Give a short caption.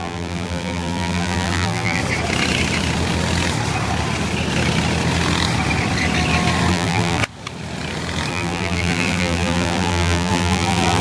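A pack of rental go-karts racing past, their small engines buzzing together and getting louder as the karts come closer.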